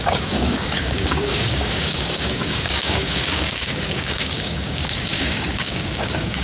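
Bali bull browsing leaves from a bush: irregular crackles and snaps of foliage being pulled and chewed, over a faint steady high-pitched tone.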